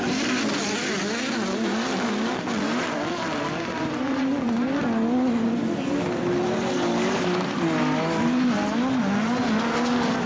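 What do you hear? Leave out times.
Several autocross touring cars racing together on a dirt track, their engines overlapping and revving up and down continuously through the gears.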